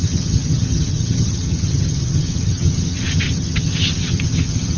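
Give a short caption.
Steady hiss and low hum from the recording, with no other clear sound.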